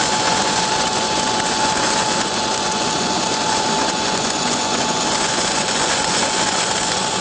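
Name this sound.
welding arc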